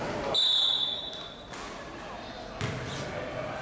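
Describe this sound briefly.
Basketball game in a large hall: the ball bouncing on the court, with players' voices calling out.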